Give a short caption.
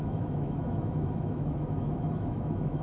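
Steady cabin noise of an Airbus A350-900 in cruise, heard inside the cabin: an even rush of engine and airflow noise over a low hum.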